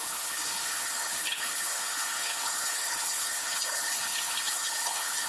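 Kitchen tap running in a steady stream, with a couple of light knocks about one and a half seconds in and near the end.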